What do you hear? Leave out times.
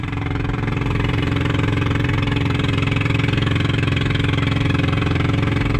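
Engine of a motorized outrigger boat (bangka) running steadily at speed, with water rushing along the hull.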